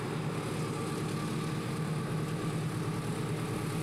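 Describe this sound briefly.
Diesel-hauled Argo Lawu express passenger train crossing a steel girder bridge. The locomotive's engine drone builds.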